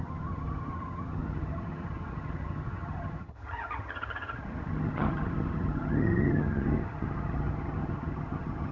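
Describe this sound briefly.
Motorcycle engine running steadily.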